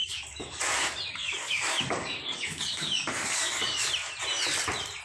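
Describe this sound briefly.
A chicken clucking, with a run of short, high, quickly falling chirps.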